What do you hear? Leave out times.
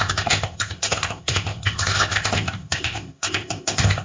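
Typing on a computer keyboard.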